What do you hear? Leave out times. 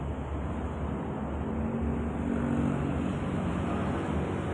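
Steady road and traffic noise heard from inside a bus, with engines passing on the street outside.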